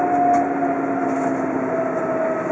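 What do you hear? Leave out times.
Tohoku Shinkansen train running, heard from inside the passenger cabin in a tunnel: a steady rushing rumble with a motor whine that slowly falls in pitch, the train slowing down.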